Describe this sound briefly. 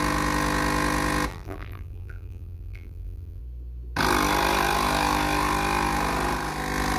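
Nespresso Krups Inissia's pump buzzing loudly as it pushes water through the empty machine into a jug, a rinse flush for first use.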